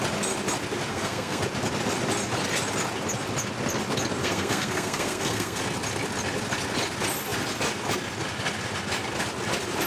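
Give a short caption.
Class 66 diesel-electric locomotive, with its two-stroke V12 engine, approaching and passing close by at speed with a train of loaded container wagons.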